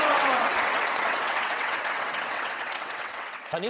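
Studio audience applause and clapping, dying away gradually over the few seconds.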